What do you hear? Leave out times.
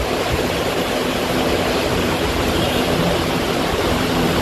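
Steady hissing background noise with a faint low hum underneath, unchanging throughout.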